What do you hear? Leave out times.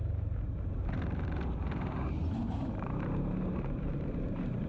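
Engine of an off-road vehicle running under a constant low rumble.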